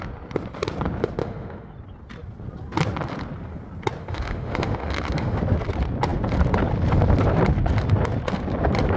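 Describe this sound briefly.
Fireworks going off.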